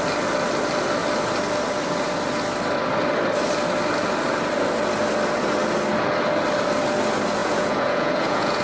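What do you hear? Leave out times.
Wood lathe running steadily while sandpaper is held against the spinning teak plate: a continuous rubbing hiss over the lathe's even hum.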